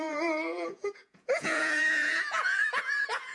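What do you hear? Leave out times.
A person laughing. A long, wavering laugh comes first.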